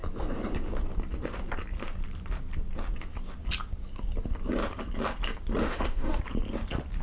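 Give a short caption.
Close-miked eating sounds of a person eating rice and spicy chicken stew with her fingers: steady chewing with many small wet mouth clicks and several louder bursts.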